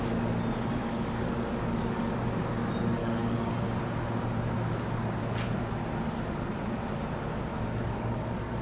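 JR West 227-series electric train standing at the platform, its onboard equipment humming steadily with several low steady tones. There is a brief click about five and a half seconds in.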